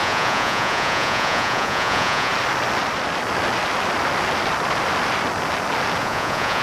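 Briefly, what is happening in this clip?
Steady loud rushing of airflow and propeller noise, heard through the onboard action camera's microphone on a model aircraft in flight.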